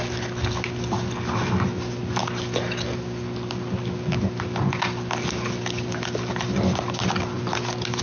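Chewing gum close to the microphone: faint, irregular clicks and smacks of the mouth working, over a low steady hum.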